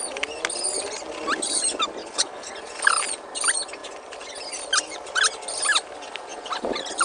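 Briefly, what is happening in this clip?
Dry sticks and palm-frond stems crackling and snapping, with woven plastic sacks rustling, as the sticks are stuffed into the sacks; a busy, irregular run of clicks and crackles.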